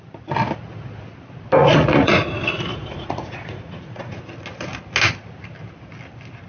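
A metal spoon clattering as it is set down in a stainless steel mixing bowl, loudest about one and a half to two seconds in. Lighter knocks of pastry being handled on a glass plate come just after a second and again near five seconds in.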